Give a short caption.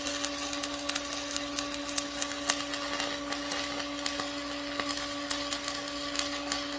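Stick (shielded metal arc) welding.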